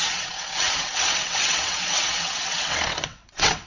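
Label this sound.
power tool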